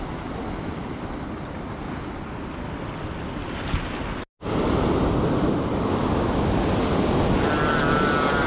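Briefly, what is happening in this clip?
Sea surf washing against rocks, with wind buffeting the microphone: a steady rushing noise.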